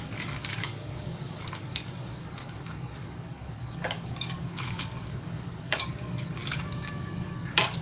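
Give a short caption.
Ice cubes dropped one by one into two glasses of orange drink, clinking against the glass with small splashes: a dozen or so sharp clinks at uneven intervals.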